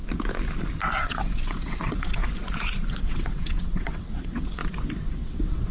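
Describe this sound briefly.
A person eating pasta from a bowl: chewing, with scattered light, irregular clicks and taps.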